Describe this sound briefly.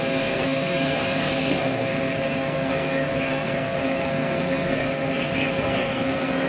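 Tool change by a 3R WorkMaster robot on an EDM machine.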